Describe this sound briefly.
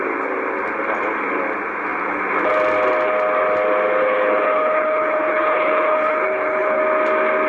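CB radio receiver hissing with static on an open channel, with steady whistling tones coming and going over the hiss.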